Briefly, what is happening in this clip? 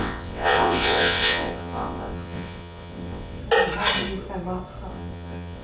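Serving utensils clinking and scraping in metal cooking pots and against plates, with cutlery clinking, as food is dished out at a table: a string of sharp, irregularly spaced clinks.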